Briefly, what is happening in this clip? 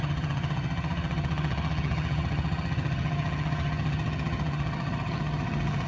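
An engine running steadily, a continuous low hum with level tones above it.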